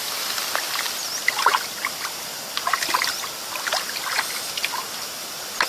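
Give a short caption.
Hands sloshing and squelching in shallow muddy water while groping for fish.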